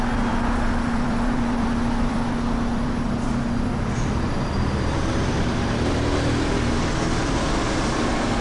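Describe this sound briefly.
Wind buffeting the microphone over road traffic.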